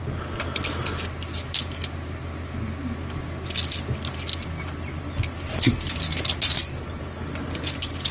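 Australian 20-cent cupronickel coins clicking and clinking against each other as they are handled and sorted one at a time. Scattered sharp clicks, bunched into quick runs around the middle and near the end, over a faint steady low hum.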